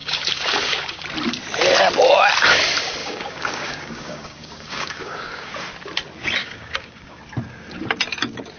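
A snapper being scooped up in a landing net at the boat's side and lifted aboard: splashing, with water streaming off the net, loudest about two seconds in, followed by quieter handling sounds and one sharp knock near the end.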